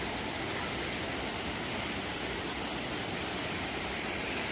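Steady, loud rush of fountain water jets arching overhead and splashing down onto wet pavement, heard from inside the tunnel of water.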